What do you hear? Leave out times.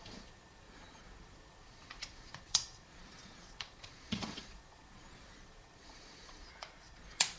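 Scattered small clicks of screwdriver bits being handled and pushed back into the bit magazine in the handle of a Wera Kraftform Kompakt ratcheting screwdriver.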